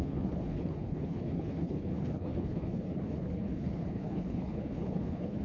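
Steady cabin noise of an Airbus A319 on final approach, the engines and rushing air heard from inside the passenger cabin with the flaps extended.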